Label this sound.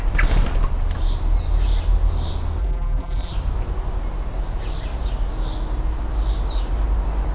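birds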